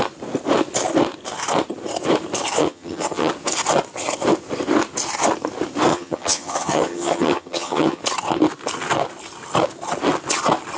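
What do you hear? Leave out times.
Soft, snow-like ice being crunched and chewed in the mouth.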